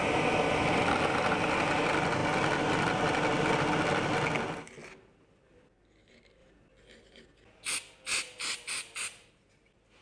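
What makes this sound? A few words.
drill press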